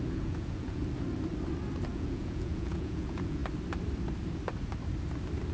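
Wood campfire burning: a steady low rumble of flame with sharp crackles and pops scattered through.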